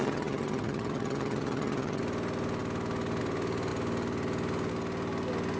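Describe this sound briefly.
Wooden passenger riverboat's engine running steadily under way.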